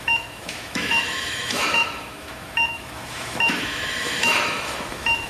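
Operating-theatre patient monitor beeping a short tone with each heartbeat, evenly a little more than once a second.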